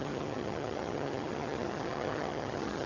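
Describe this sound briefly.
Rough sea surf breaking over rocks and washing back in a continuous rush.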